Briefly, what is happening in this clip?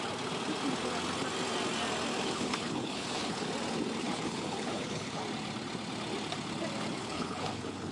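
Rover Mini 1300's 1275 cc A-series four-cylinder engine idling and running at low speed, with voices in the background.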